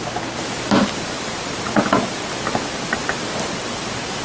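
A few light metallic clicks of a wire whisk against a stainless steel mixing bowl: one sharp knock about a second in, two softer ones around two seconds, then a few faint ticks, over a faint steady hum.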